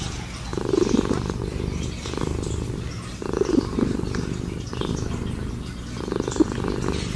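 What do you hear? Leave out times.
A kitten purring steadily while being stroked.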